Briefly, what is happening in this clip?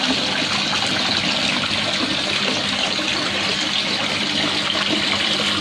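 Water pouring from pipe outlets into a small koi pond: a steady, unbroken splashing trickle.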